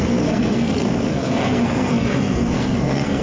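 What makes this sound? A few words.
motorcycle engine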